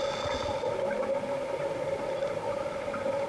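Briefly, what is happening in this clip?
Scuba diver breathing on a regulator, heard underwater.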